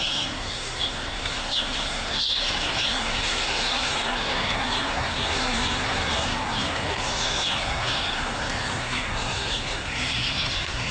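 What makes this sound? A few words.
songbirds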